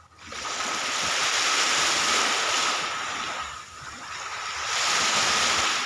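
Small sea waves breaking and washing up on a sandy, pebbly shore, in two swells of surf, one about one and a half seconds in and one about four and a half seconds in.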